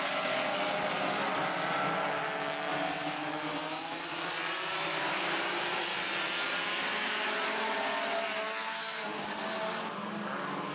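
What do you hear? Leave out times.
A pack of compact-class dirt-track race cars running laps together, several engine notes overlapping and rising and falling as the cars accelerate and lift through the turns.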